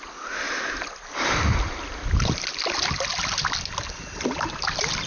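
Light splashing and sloshing of river water as a hooked turtle struggles at the surface beside the boat, with many scattered small clicks and two low thumps about one and a half seconds in.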